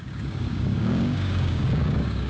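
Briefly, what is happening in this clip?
Indian Chief motorcycle's V-twin engine running loud and being revved.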